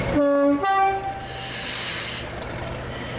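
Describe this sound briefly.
Diesel train engines running at a station with a steady droning hum, a class 158 diesel multiple unit standing at the platform.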